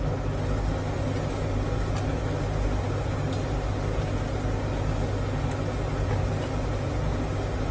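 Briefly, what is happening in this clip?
Steady low hum of a running kitchen appliance, with a few faint clicks of a wooden spoon against a stainless steel pan as boiling strawberry jam is stirred.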